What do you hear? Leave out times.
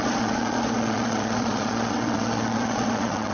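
Komatsu hydraulic excavator's diesel engine running steadily under working load while it digs.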